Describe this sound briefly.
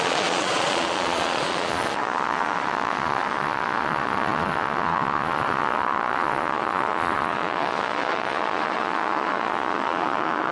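Road traffic passing close by: heavy diesel vehicles, a bus and articulated lorries, running past with their tyres on the road surface.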